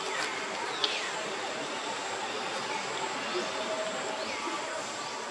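Outdoor ambience of steadily buzzing insects, with a few short calls that fall in pitch.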